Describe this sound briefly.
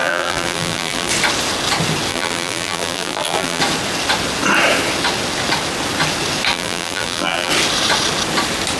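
Stainless steel Ruger Old Army revolver being worked by hand during reassembly: faint, irregularly spaced light metal clicks and short scrapes as its parts are fitted.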